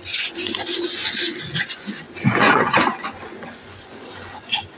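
Small plastic clicks and rustling as a Plarail toy tank wagon is handled and set down on a plastic surface. A louder rustle comes about two and a half seconds in, then only faint scattered sounds.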